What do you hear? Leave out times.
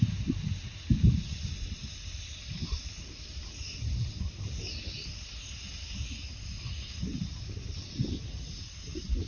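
Steady hiss of a high-pressure spray from an HTP power sprayer's spray gun, with irregular low thumps throughout.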